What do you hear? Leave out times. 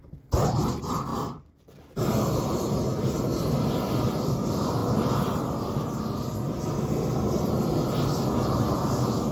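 Propane roofing torch burning with a steady rushing noise as it heats the seam edge of a torch-on cap sheet.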